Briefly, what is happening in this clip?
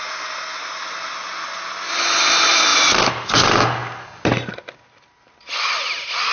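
Power tools working plywood speaker boards.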